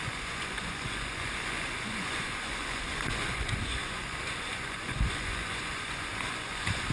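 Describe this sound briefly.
Whitewater rapids rushing around a small inflatable river craft in a steady roar of churning water, with a few sharp knocks of water and hull hitting.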